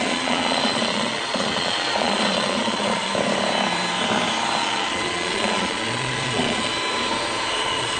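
Electric hand mixer running steadily, its beaters whipping a thick cream mixture in a bowl.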